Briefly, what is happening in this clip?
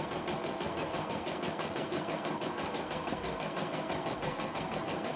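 CNY E960 computerized embroidery machine running an embroidery design: the needle stitching in a fast, even rhythm over the steady hum of its motor as the hoop carriage moves the fabric.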